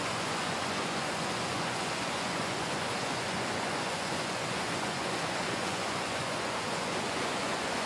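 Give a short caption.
A fast, shallow river rushing over rocks, a steady roar of white water.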